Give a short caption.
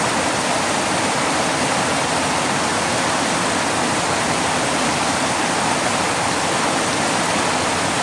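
Mountain creek rushing over boulders in rapids: a steady, loud roar of white water that does not change.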